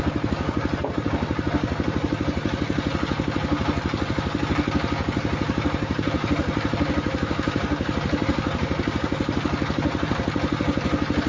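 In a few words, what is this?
diesel sawmill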